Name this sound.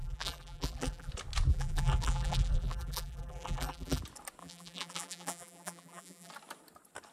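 gunfire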